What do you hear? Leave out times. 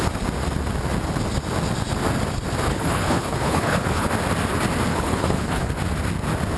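Motorcycle riding at speed: steady wind rush over the camera microphone mixed with the running noise of the bike and road.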